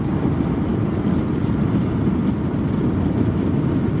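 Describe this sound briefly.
Steady low road and tyre rumble heard inside a car's cabin while it cruises at freeway speed.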